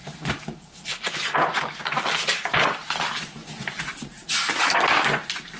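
Rustling and handling of a hardcover picture book as its cover and pages are opened, in two bouts of rustling with a sharp tap in between.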